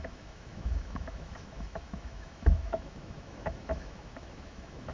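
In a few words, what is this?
water lapping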